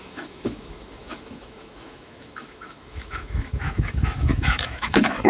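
A dog panting close to the microphone, then two short, loud barks about half a second apart near the end.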